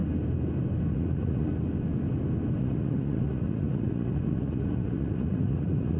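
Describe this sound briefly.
Steady engine and airflow noise of a jet airliner in flight, heard from inside the passenger cabin: an even, low rush with a few faint steady whining tones above it.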